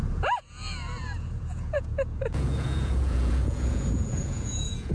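Vehicle engine and road rumble heard from inside a moving vehicle, after a few seconds of choppy edited snippets with sharp clicks about two seconds in.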